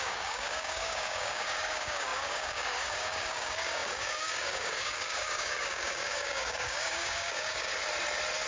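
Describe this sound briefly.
Cordless 20-volt electric chainsaw with a 12-inch bar cutting through a thick log, about 10 inches across. The motor's whine dips and recovers over and over as the chain works through the wood.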